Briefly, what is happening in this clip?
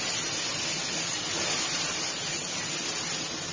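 Onion paste and water sizzling hard in hot oil in a kadai.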